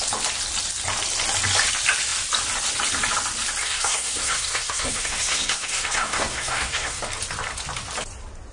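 Hot oil sizzling with a dense, steady crackle, the sound of deep-frying. It drops away sharply about eight seconds in.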